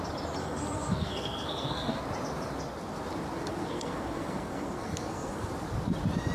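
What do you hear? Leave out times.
Outdoor ambience.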